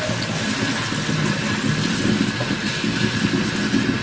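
Murky soapy wash water poured from a plastic bin into a stainless steel sink, splashing and gurgling steadily down the drain: the fiber's first shampoo soak being drained off.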